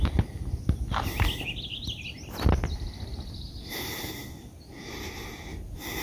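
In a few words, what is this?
breathing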